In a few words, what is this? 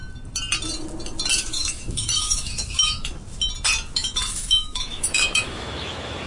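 birds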